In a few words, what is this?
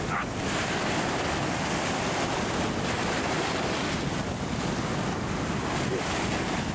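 ocean surf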